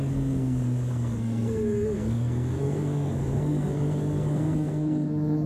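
Jet ski engine running at speed, a steady drone that dips in pitch about two seconds in and then picks up again, over the rush of water and spray against the hull.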